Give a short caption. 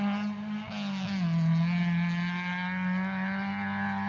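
Historic rally car engine at full throttle, revving up through the gears.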